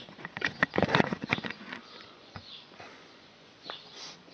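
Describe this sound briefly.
Camera and tripod handling noise with footsteps on packed dirt.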